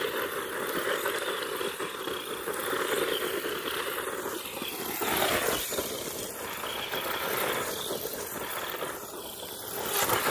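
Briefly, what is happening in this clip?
Electric motor of a small RC desert truck whining under throttle while its tyres spin and scrabble in loose dirt, doing donuts. The whine and the spray of dirt rise and fall with the throttle.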